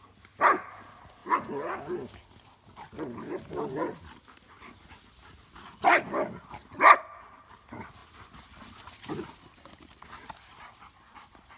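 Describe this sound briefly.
Doberman and Dogo Argentino dogs barking and growling as they play-fight. Short, loud barks come at irregular intervals.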